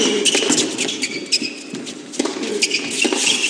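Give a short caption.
Tennis rally on an indoor hard court.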